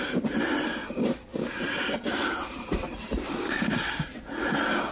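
A man's breathing, heard close to the microphone in repeated short breaths, over the rubbing and light knocks of hands shifting a flat rubber tire and inner tube on a steel rim.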